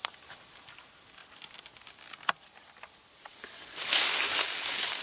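A few light clicks and a thin, high, steady whistle. Then, from about three and a half seconds in, loud rustling and crackling of dry leaves and undergrowth.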